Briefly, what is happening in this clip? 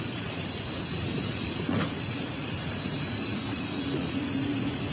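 Steady outdoor night ambience.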